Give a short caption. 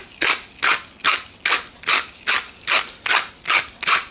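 Pepper mill grinding black pepper over the pot.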